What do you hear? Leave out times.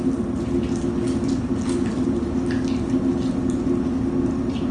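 Homemade glue slime being squeezed and pulled apart by hand, giving scattered small wet clicks and squelches over a steady low hum.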